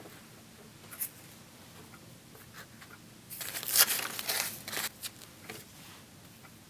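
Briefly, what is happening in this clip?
Thin white paper being torn and crumpled by hand.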